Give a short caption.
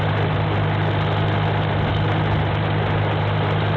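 Farmall tractor engine running steadily as the tractor drives along the road, a loud even drone with a deep steady tone, heard from the seat just behind the upright exhaust stack.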